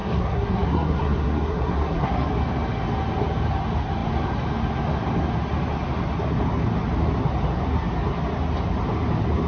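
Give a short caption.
Kawasaki C151 MRT train running at speed, heard from inside the car: a steady rumble of wheels on rail. Severe flat spots on this car's wheels add a regular thudding.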